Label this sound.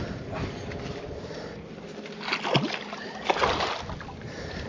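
fish splashing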